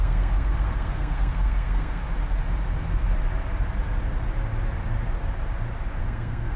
all the mornings of the ... - aug 25 2013 sunday 09.34
Maribor, Slovenia, 25 August 2013